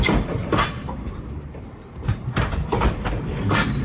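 Green Mover articulated tram passing slowly, its wheels clacking over the rail joints and crossing points of a track junction: about six sharp, unevenly spaced clacks over a low running rumble.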